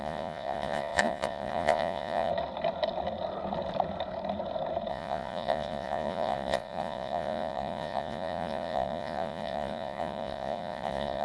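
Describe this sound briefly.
Steady rushing noise of a mountain bike riding a forest dirt trail, picked up by a camera on the bike: wind and tyre rumble, with scattered sharp knocks and rattles from bumps.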